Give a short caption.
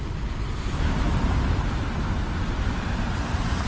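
Traffic on a rain-wet city street: cars and buses passing one after another, tyres hissing on the wet road over running engines, each pass swelling and fading.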